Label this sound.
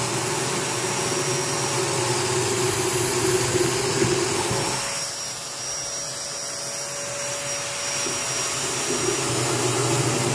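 power tools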